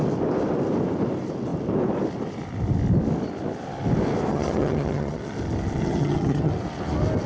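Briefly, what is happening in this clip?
Engine and propeller of a radio-controlled scale Piper L-4 Cub model plane running in flight.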